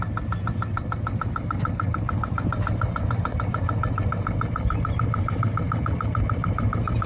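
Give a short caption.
Kyko hot air (Stirling) engine running steadily.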